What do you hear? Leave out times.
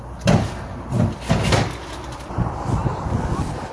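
Footsteps on metal stair steps: a handful of separate knocks.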